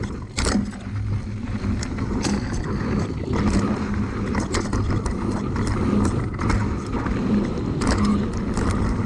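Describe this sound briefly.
A motor vehicle's engine running steadily, with frequent sharp clicks and knocks over it.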